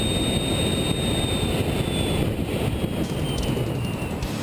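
Cummins 5.9L turbo-diesel in a Dodge Ram with a bolt-on twin-turbo kit, running under way with a steady engine and road noise. A thin, high turbo whistle sits over it and drifts slightly in pitch.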